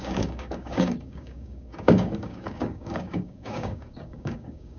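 Rigid clear plastic window panel of a doll's display box being pulled off and handled: crackling and clicking plastic, with two sharper knocks about two seconds apart.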